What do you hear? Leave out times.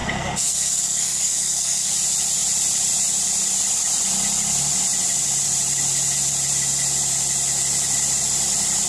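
Semi-truck diesel engine idling steadily.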